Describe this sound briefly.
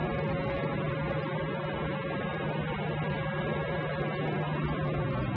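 Universal U650 tractor's four-cylinder diesel engine running steadily under way, heard loud from inside the cab.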